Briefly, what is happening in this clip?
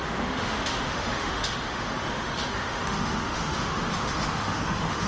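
Steady loud rush of flowing river water.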